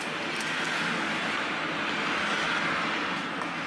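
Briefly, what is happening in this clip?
Hot air rework station blowing onto flux-coated capacitors on a logic board to desolder the partially shorted one: a steady rush of air.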